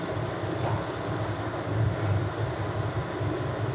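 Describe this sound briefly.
A steady low hum runs throughout while a steel spoon stirs and scrapes onion-and-spice masala frying in oil in a metal kadai.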